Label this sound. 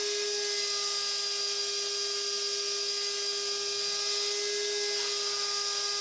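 vacuum cleaner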